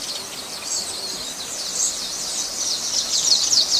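Recorded meadow birdsong from a nature ambience track: quick, high, repeated chirps and trills over a faint hiss, growing busier and louder about three seconds in.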